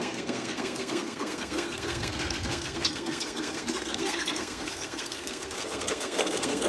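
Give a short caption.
Homemade soil sifter running: a perforated steel screen shaken by a flywheel-and-crank drive.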